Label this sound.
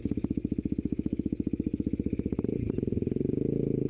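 motorcycle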